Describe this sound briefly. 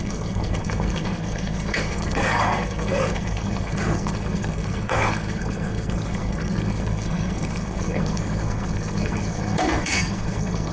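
A metal ladle stirring thick chickpea curry in a pan, with soft scraping and a few sharp knocks of the ladle against the pan, over a steady low hum.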